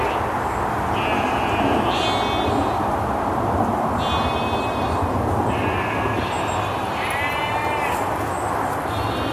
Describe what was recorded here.
I was invited by a friend at the Berkshire Guild of Weavers, Spinners and Dyers to help out on shearing day. This flock is a conservation grazing flock featuring Shetlands, Jacobs, Black Welsh Mountains, Herdwicks... possibly some other ones? I was very late and when I arrived the shearers had done most of the sheep already, I hung my microphones in a tree to record the last few, and you can hear the clippers; the sheep all going crazy because the lambs and ewes don't recognise each other so easily after the ewes have been sheared; the nearby road; wind in the trees; insects and then the shearers packing up their stuff and driving home. You can also hear us sorting the fleeces, bagging up any that handspinners might like and chucking all the worse ones into a sack for the Wool Marketing Board to collect. Our voices echo in a really strange way because it's such a long, open field.